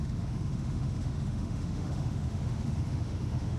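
Low, steady engine and exhaust rumble of classic cars and trucks driving slowly past in traffic.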